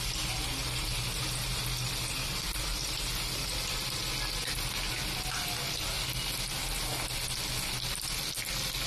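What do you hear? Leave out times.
Flour-coated baby corn pieces deep-frying in hot oil.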